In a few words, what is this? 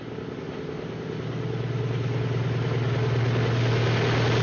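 diesel locomotive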